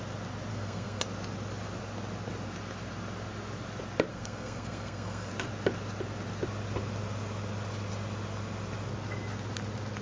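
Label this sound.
machine hum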